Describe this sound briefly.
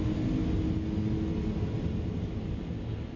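Boeing 747SP's jet engines at takeoff power, heard from inside the cabin during the takeoff roll: a loud, steady rumble with a faint whine rising slowly in pitch.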